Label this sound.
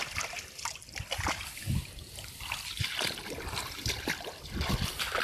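water splash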